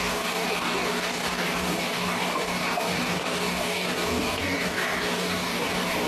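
Aquarium filter running: water trickling and bubbling over a steady low motor hum, dotted with small drips and splashes.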